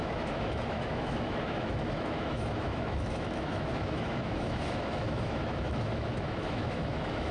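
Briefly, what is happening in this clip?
Restored IRT low-voltage subway train running at speed through a tunnel, heard from aboard: a steady loud rumble of wheels and running gear.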